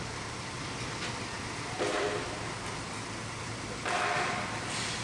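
Hino truck's diesel engine running steadily as the truck sits stuck in mud. A short warning tone sounds twice, about two seconds apart, the first about two seconds in and the second near the end.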